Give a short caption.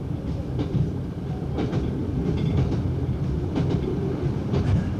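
Diesel multiple unit heard from the driver's cab: a steady engine and running drone, with the wheels clicking over rail joints.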